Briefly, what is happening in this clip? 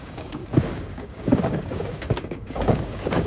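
Plastic bags and cardboard rustling and shifting as trash is rummaged by hand inside a steel dumpster.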